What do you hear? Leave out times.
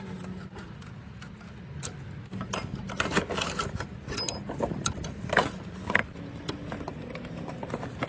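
Scattered clicks, taps and light rattles of hands handling parts in an engine bay: the removed vacuum pump and its brittle vacuum hose being worked free. A steady low hum runs underneath.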